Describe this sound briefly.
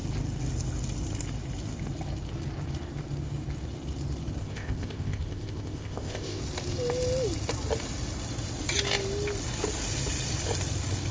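Food frying in a steel pot over an open wood fire, with a spoon scraping and clinking against the pot at irregular moments as it is stirred.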